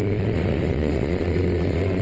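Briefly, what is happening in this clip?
1995 Kawasaki ZX-6R's inline-four engine running under way, its pitch climbing several times as the bike accelerates.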